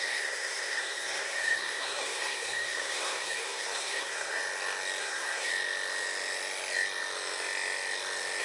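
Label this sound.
hair clippers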